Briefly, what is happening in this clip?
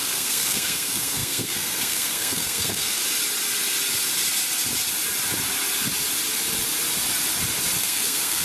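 150W CO2 laser cutter running while it cuts plywood: a steady hiss of air blowing through the cutting nozzle over a low machine rumble.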